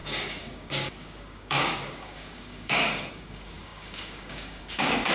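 Decorations set down one after another on a slatted wooden tabletop: a lantern, metal plant pots and a wooden tealight holder. Around six separate knocks and clunks, the loudest near the end.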